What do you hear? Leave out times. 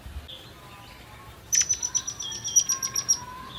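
Murai air singing in a cage.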